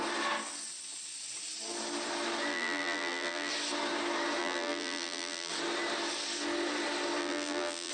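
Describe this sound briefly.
Norfolk & Western J-class 611 steam locomotive's chime whistle sounding a chord over a loud steam hiss. It gives a short blast.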